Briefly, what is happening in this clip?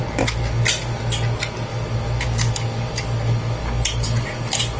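Crisp bites and chewing of sour unripe mango slices, a run of irregular sharp crunches and clicks, with a steady low hum beneath.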